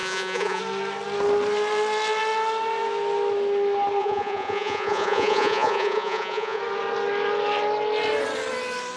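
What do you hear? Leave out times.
Naturally aspirated V8 single-seater racing cars at high revs on track, one after another, the engine note rising and falling through gear changes and as cars pass. The engine sound never lets up.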